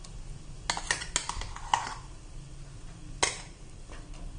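Wooden spoon knocking and scraping against a pressure-cooker pot as ground barley paste is pushed off it into the soup: a few sharp taps, the loudest about three and a half seconds in.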